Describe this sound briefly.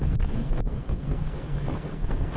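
Heavy wind buffeting on the microphone of a camera on a motorcycle at road speed, gusting unevenly, with the engine's steady drone underneath.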